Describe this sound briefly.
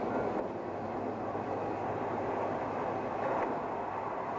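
Hankai Tramway streetcar rolling through a level crossing, its wheels clattering over the rail joints and crossing rails, while the crossing's warning alarm rings.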